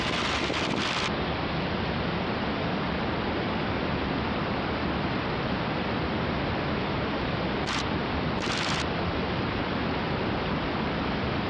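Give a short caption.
Steady rushing noise of a 1946 Aeronca 7AC Champ in cruising flight, engine and slipstream blended into an even hiss.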